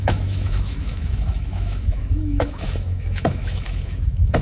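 A broad-bladed knife chopping into the soft, fibrous trunk of a banana plant: four sharp strikes, irregularly spaced.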